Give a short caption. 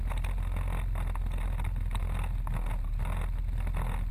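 ATV engine running on a rough off-road trail, with a deep rumble and constant knocking and rattling from the machine jolting over bumps.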